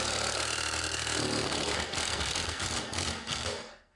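Cordless impact driver driving a wood screw through a pine door frame into the wall. It runs steadily, then turns choppy and hammering about one and a half seconds in as the screw tightens, and stops just before the end.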